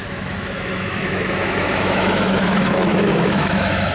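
A passing motor vehicle: a steady engine hum that swells to its loudest about two and a half seconds in, then fades.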